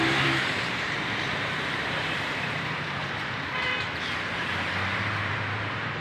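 Steady road traffic noise from passing vehicles, with a low engine hum, and a brief high-pitched tone about four seconds in.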